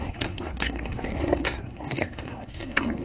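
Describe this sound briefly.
Close-miked eating sounds: chewing and wet mouth clicks as corn on the cob and seafood are bitten and eaten.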